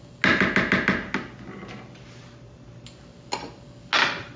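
Kitchen utensil tapping quickly about six times against a food processor's bowl, knocking off the last of the crème fraîche, then a light knock and a louder one near the end.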